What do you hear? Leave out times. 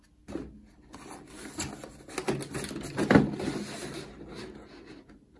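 Stiff paper being handled and creased by hand: irregular bursts of rustling with sharp clicks and taps, broken by a few short pauses.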